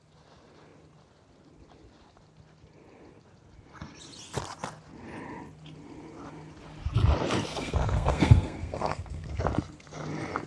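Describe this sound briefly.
Handling noise: rustling, scuffing and light knocks of hands working hammock cord and fabric.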